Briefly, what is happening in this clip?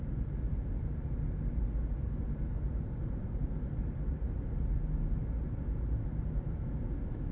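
Steady engine and road noise of a car heard from inside its cabin while driving.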